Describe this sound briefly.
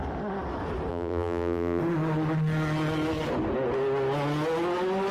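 Rally car engine at full throttle, revving up and dropping back in pitch at each quick upshift through the gears.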